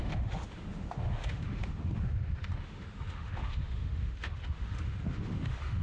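Wind buffeting the microphone in a steady low rumble, with small splashes and ticks of water lapping against a kayak hull on choppy open sea.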